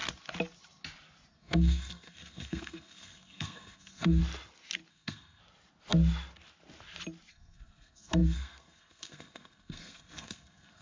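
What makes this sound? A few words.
axe chopping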